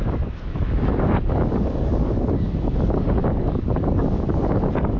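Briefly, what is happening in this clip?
Wind buffeting the microphone in gusts, over the steady rush of the Niagara River rapids and the Horseshoe Falls.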